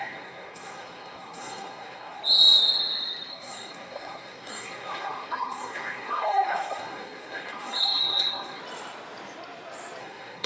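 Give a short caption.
Athletic shoes squeaking on wrestling mats in a large gym hall: several short, high-pitched squeaks at irregular intervals, over faint voices.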